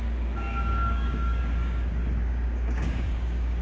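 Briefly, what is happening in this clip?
Subway train running through a tunnel, heard from inside the driver's cab: a steady low rumble of wheels and running gear.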